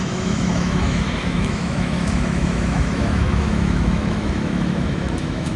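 Steady low hum and rumble of a running motor vehicle engine, cutting in abruptly just after the start.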